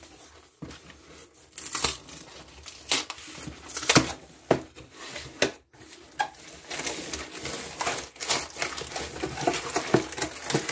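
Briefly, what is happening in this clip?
A cardboard box of freezer pops being opened and the plastic-sleeved pops handled: crinkling, tearing and rustling packaging with many sharp crackles.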